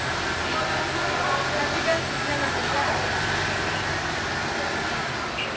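Street noise: a tow truck's engine running steadily while its crane lifts a car onto the truck bed, with traffic and people talking in the background.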